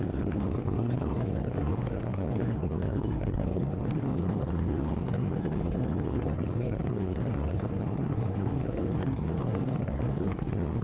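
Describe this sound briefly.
Motorcycle engine running steadily at road speed, heard from a camera mounted on the bike, with heavy wind rush on the microphone.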